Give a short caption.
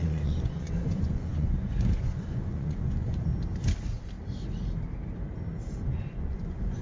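Steady low rumble of engine and tyre noise inside a moving car's cabin.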